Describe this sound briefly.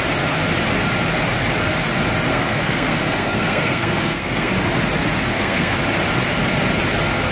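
Sawdust briquette press machines on a production line running steadily: a dense, even machine noise with a faint high steady whine.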